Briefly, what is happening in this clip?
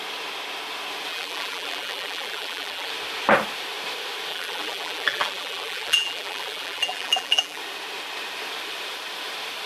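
Diced vegetables sizzling steadily in hot oil in a stainless steel pot.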